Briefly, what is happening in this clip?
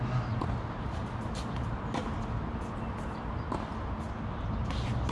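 Tennis ball being struck by racquets in a baseline rally on an outdoor hard court.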